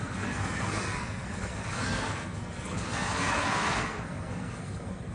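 Carrera 1:32 Evolution Pontiac Firebird Trans Am analog slot car running laps on plastic track: its small electric motor whines, rising and falling in pitch as it speeds up and slows. The run is loudest about three and a half seconds in.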